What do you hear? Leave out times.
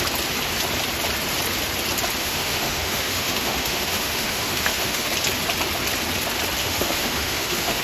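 Steady rain: a constant hiss with many small drop ticks scattered through it.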